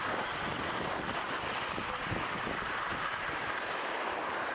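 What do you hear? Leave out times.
Steady rushing noise of wind on the microphone and snow scraping as the camera operator slides down the piste.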